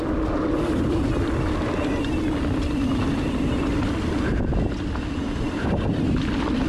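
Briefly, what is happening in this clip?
Mountain bike rolling down a dirt singletrack: tyre and trail noise with wind rush on the microphone.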